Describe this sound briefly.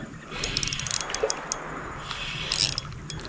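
Scattered clicks, taps and rustling from handling fishing tackle and a freshly caught smallmouth bass.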